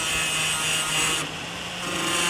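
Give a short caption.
Angle grinder with an abrasive disc grinding rust off a steel kukri blade.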